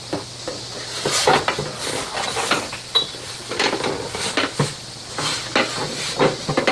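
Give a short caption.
Old tin carrying box being handled and turned over, its small lidded metal canisters inside clinking and rattling: a run of irregular light knocks and clinks.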